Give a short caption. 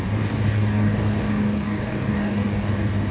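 Outdoor background noise: a steady low hum like a running engine over a traffic-like haze.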